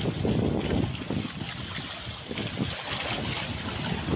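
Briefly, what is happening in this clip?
Wind buffeting the microphone in uneven gusts, over the wash of choppy water.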